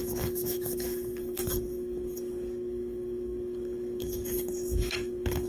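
Soft clicks and light rustles of trading cards being handled and set down on a table, over a steady low hum.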